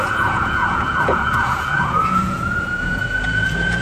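Emergency vehicle sirens sounding at a busy intersection. A fast, repeating yelp changes about halfway through to a slow rising wail.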